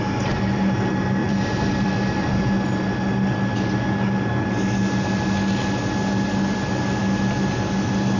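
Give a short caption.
Electric suburban train standing at a platform, its onboard equipment giving a steady hum with a couple of thin, high whining tones over it.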